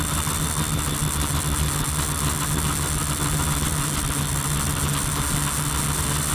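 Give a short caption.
Quadcopter's electric motors and propellers running steadily in flight, heard close up through its onboard Mobius camera: a high whine over a low hum.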